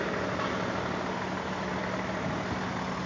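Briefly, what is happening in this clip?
Isuzu Giga self-loader truck's diesel engine idling steadily.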